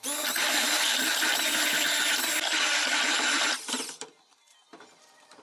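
Handheld stick blender running in a plastic jug of soap batter, starting about a quarter second in, running steadily for about three and a half seconds, then switched off and winding down.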